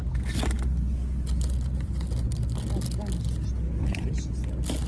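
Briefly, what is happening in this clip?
Wind rumbling on the microphone outdoors, with scattered clicks and rustles of plastic grocery packaging being handled in a metal shopping cart.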